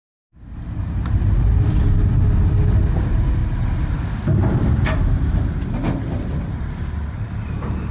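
Low, steady rumble of a passenger ferry's engines coming alongside a pier, cutting in from silence about half a second in, with a few short knocks over it.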